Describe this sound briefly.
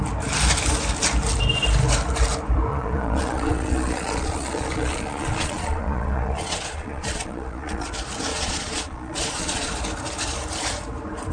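Plastic bag crinkling and rustling faintly in the hands as ground turmeric is tipped out of it into a plastic spice-box compartment, with scattered small clicks of handling.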